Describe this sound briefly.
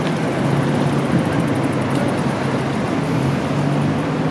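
Amphibious car's engine running steadily as it crosses the river, a low hum that wavers slightly in pitch.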